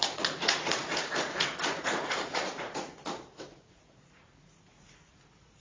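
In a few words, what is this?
applause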